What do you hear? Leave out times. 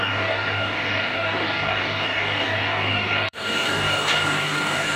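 Steady whir of rack-mounted server cooling fans: several fixed tones over a dense hiss.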